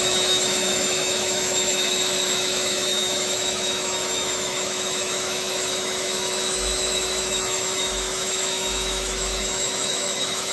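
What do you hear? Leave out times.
Electric long-handled drywall sander running with its disc against a textured acoustic ceiling.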